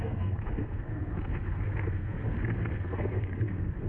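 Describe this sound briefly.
Wind buffeting the camera's microphone over the rush of water along a Topaz sailing dinghy's hull as it sails.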